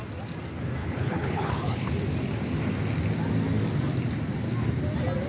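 A steady low rumble that grows a little louder after about a second, with faint voices at moments.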